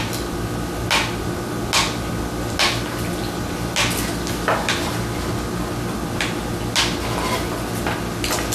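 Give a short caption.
Sharp, irregular clicks and taps from a Leica M rangefinder camera and lens being handled, about eight in all, over a faint steady hum.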